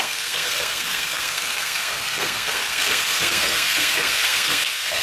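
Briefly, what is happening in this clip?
Ground turkey sizzling as it fries in a frying pan, a steady hiss with occasional pops, while a silicone spatula knocks and scrapes against the pan, breaking up the meat.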